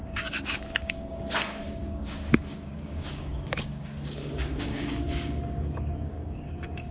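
Handling noises of a bolt being worked into a freshly drilled hole through a plastic front splitter and bumper: scattered clicks, taps and rustles, with one sharper click about two and a half seconds in. A steady low hum runs underneath.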